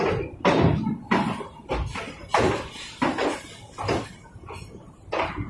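Steel freight wagons rolling past at close range, with repeated metallic clanks and bangs over a low rumble.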